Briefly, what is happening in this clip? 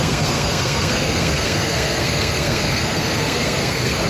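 Steady rushing of a river, an even wash of water noise.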